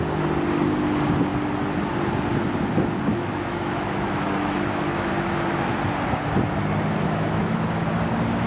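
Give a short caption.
Jet aircraft noise: a steady broad hum of jet engines.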